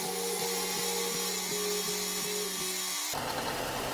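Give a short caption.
Ryobi belt sander running while a plywood disc is sanded against the belt.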